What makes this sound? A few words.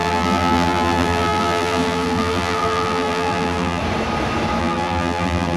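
freight train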